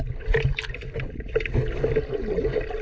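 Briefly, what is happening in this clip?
Underwater sound picked up by a submerged camera: a muffled low rumble with a steady hum and many scattered small clicks and knocks, from a diver moving along a rocky riverbed.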